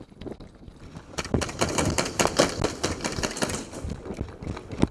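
Gas blowback airsoft guns firing rapid strings of shots, a fast clatter of sharp clacks that starts a little over a second in and lasts about two and a half seconds. A single sharp crack follows near the end.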